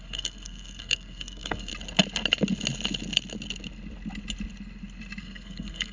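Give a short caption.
Underwater sound of a 3-inch gold dredge's suction nozzle working a riverbed.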